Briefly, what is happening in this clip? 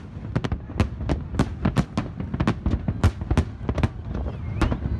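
Fireworks display.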